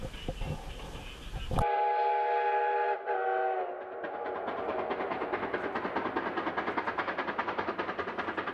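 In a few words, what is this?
steam locomotive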